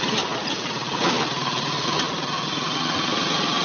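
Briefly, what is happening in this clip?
Small motor vehicle's engine running steadily as it drives along a rough dirt track, with occasional knocks from the ride.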